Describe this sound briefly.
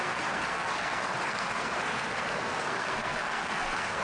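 Concert-hall audience applauding a symphony orchestra.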